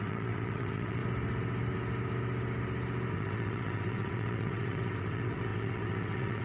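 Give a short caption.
Marine diesel engine running at a steady speed, its deep, even note holding the same pitch throughout.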